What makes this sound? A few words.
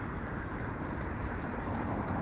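road traffic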